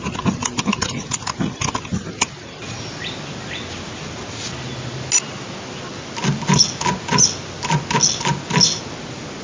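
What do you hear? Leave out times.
Small metal parts clicking and tapping as a spring and screw are fitted into the top of a miniature engine's carburetor with tweezers and a small driver. The sound comes in a few short clusters of light clicks, with one sharper, louder click late on.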